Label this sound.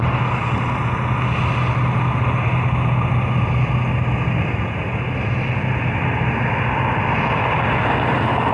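traffic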